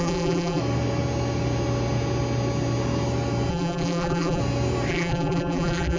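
Steady electrical hum made of several held tones over a low hiss, with a few faint, brief sounds in the background partway through.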